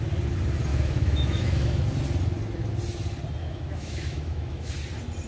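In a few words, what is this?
traffic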